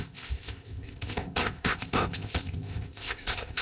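A deck of tarot cards being shuffled by hand: a faint, irregular run of soft card clicks and slaps.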